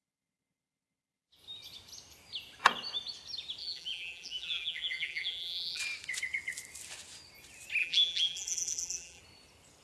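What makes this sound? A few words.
birds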